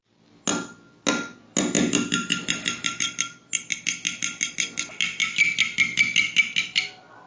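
A thin metal utensil beats raw eggs in a small glass bowl, clinking against the glass with a ringing tone. Two single taps come first, then a fast, even beating of about five clinks a second, with a brief pause midway.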